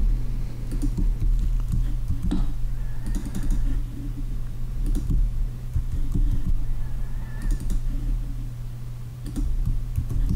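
Scattered computer mouse clicks and keyboard keystrokes at irregular intervals, over a steady low electrical hum.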